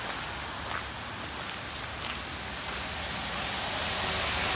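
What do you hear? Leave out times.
Heavy rain pouring down.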